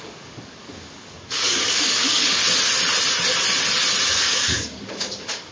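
A steady rushing hiss that starts abruptly about one and a half seconds in, holds level for about three seconds and cuts off sharply.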